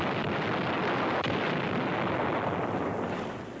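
A large explosion from an explosive charge blowing up a dug-in enemy position. It begins with a sudden blast and runs on as a continuous rumble for nearly four seconds, slowly fading.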